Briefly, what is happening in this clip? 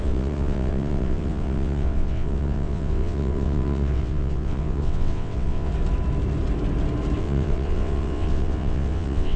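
Suzuki Eeco's 1.2-litre four-cylinder petrol engine running steadily while driving, over a constant low road rumble.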